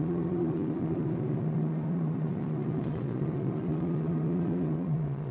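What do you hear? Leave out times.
Interior sound of a 2017 Nova Bus LFS diesel city bus under way: its Cummins L9 engine and Allison six-speed automatic running steadily, with road noise.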